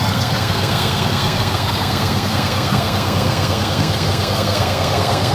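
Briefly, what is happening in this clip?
Tracked rice combine harvester running steadily while cutting rice: a constant, loud engine drone with the clatter of the cutting and threshing machinery.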